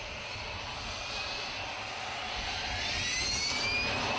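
Jet engines of a Hawker Siddeley Nimrod, four Rolls-Royce Spey turbofans, running as it moves along the runway. A high whine rises in pitch over a steady rumble and grows louder toward the end.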